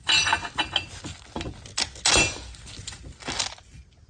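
Cordless Makita impact wrench firing in several short bursts on a jet-pump impeller nut, loosening the nut while the impeller is held back with a wrench.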